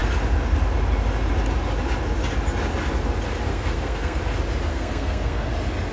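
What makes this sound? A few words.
freight train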